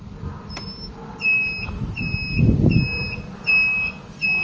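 Cricket RX-5 electric golf cart's turn-signal beeper: a high beep repeating evenly about three times every two seconds, starting shortly after a switch click about half a second in.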